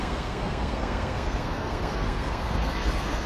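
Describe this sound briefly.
Steady rush of a flooded chalk stream's fast water churning white over a drop.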